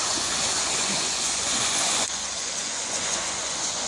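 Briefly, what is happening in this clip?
Small waves breaking and washing up a sandy beach in a steady, surging hiss, with wind buffeting the microphone.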